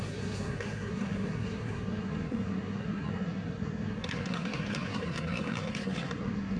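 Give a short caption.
Prototype vibrating fishing lure in a bucket of water.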